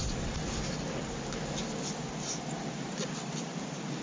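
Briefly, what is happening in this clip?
Fingers rummaging and scratching through the dry bedding in a plastic worm cup, with scattered small rustles and ticks.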